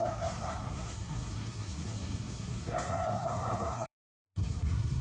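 Two drawn-out animal calls, each a steady pitched cry lasting about a second, the second rising at its start, over a steady low rumble. The sound cuts out for half a second near the end.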